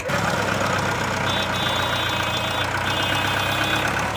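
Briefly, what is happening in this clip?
Belarus tractor's diesel engine running steadily at a low, even speed.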